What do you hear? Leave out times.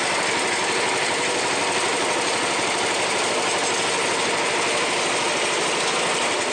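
Garden tractor engine running steadily just after a warm start; it fired right up.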